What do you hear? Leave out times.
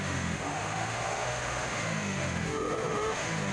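Yamaha Mio scooter's single-cylinder four-stroke engine, freshly bored up to 130cc, idling with an even putter.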